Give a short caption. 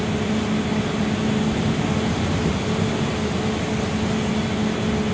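Cabin noise of a Gillig low-floor city bus under way: a steady engine and drivetrain hum over even road noise.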